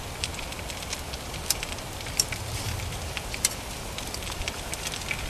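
Open wood campfire crackling with a pan of sausages and mushrooms frying over it: irregular sharp pops and spits, a few a second, over a soft steady hiss.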